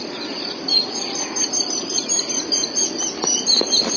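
Crickets chirring steadily in a high-pitched chorus, with a repeating chirp pattern. There are two short soft knocks about three and a half seconds in.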